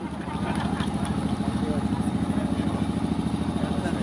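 An engine idling steadily, a low hum with a rapid, even pulse.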